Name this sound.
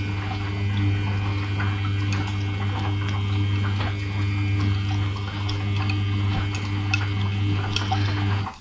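washing machine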